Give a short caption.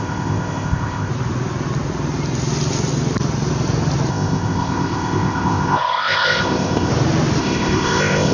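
Road traffic going by, motor vehicles swelling and fading.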